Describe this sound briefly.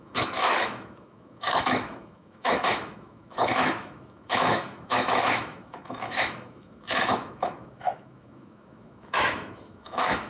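Large chef's knife chopping a crisp chip into crumbs directly on a stainless steel worktop.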